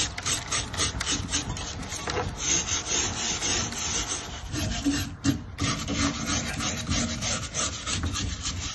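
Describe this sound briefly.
A hand brush scrubbing weathered elk antler, a continuous scratchy rasping of bristles on dry antler as flaking old surface is cleaned off before staining.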